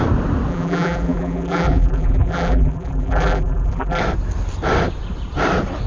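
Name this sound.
breathing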